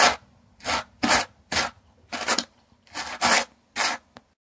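Wooden hand carders with wire teeth raked across each other through white dog fur, carding it for spinning: a run of about eight quick rubbing strokes, then a pause near the end.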